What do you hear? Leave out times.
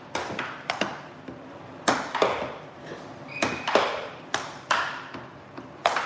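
Air hockey puck being struck by plastic mallets and hitting the table rails.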